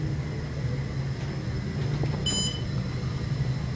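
Otis hydraulic elevator car descending, a steady low hum of the ride. A short high beep sounds about two and a half seconds in as the car passes a floor.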